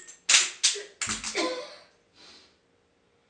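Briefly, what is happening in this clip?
Irregular scuffs, scrapes and small knocks from people moving in a bare stairwell.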